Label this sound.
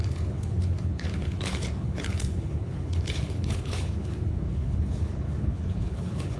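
plastic bag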